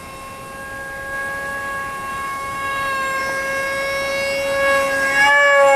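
Brushless electric motor of a Zeta Z84 FPV race wing (2208 2600kv) spinning a 6x3 composite propeller in flight: a steady whine. It grows louder and swells as the wing passes close about five and a half seconds in, the pitch bending slightly as it goes by, then fades.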